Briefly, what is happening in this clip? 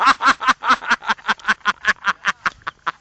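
A man laughing hard and close to the microphone.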